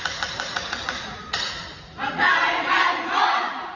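A fast, even run of sharp beats, about six a second, then a sudden loud group shout of many young voices in the second half, like a cheer or battle cry.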